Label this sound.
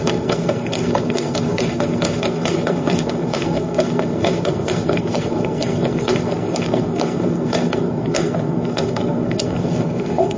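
screwdriver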